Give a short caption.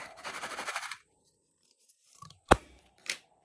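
Slime-making handling sounds: a run of irregular short clicks, crackles and hissy bursts with quiet gaps between.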